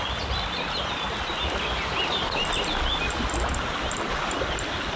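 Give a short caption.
Fast river water running steadily over shallows, with spells of high chirping from birds coming and going.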